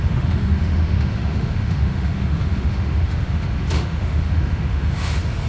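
Steady low rumble of a car heard from inside its cabin, with two short swishes near the end, then the sound cuts off suddenly.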